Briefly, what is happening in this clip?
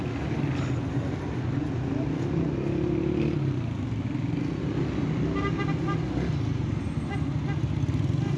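Busy street traffic: a steady low rumble of engines running.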